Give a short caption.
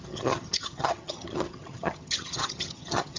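Close-miked chewing of peeled garlic cloves.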